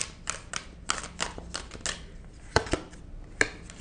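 Tarot deck being shuffled by hand: a run of quick, irregular card slaps and flicks, with two sharper clicks in the second half.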